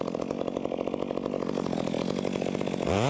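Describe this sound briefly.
Chainsaw running hard and cutting wood, its pitch wavering under load.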